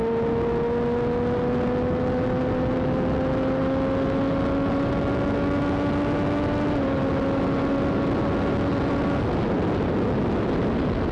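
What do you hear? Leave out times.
Motorcycle engine pulling in gear at speed.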